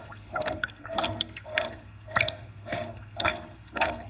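An overhead hoist lowering a suspended engine, its pulley squeaking and clicking in an even rhythm about twice a second over a steady low hum.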